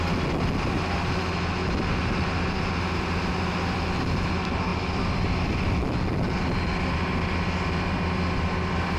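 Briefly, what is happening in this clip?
Mobile crane's diesel engine running steadily under load as its telescopic boom hoists the bungee cage.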